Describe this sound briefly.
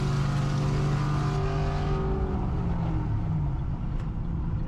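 Pickup truck V8 engine pulling at full throttle in a roll race, heard from inside the cab.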